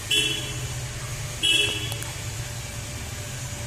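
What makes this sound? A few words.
car horn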